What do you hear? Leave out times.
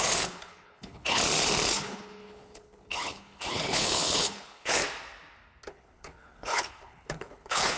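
Cordless impact wrench running the exhaust manifold and heat-shield fasteners on a Honda K-series engine in short bursts.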